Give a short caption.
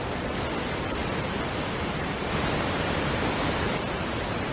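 Loud, steady rush of swollen storm floodwater, a dense unbroken hiss.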